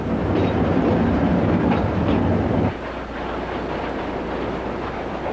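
Durango & Silverton narrow-gauge passenger train rolling along the track, with a few clicks over the steady rumble. About halfway through, the sound drops abruptly to a quieter, even rumble.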